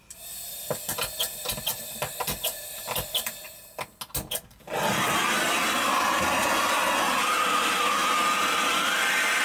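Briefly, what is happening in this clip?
A few scattered clicks and knocks of tools and fittings being handled.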